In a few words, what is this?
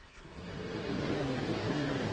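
water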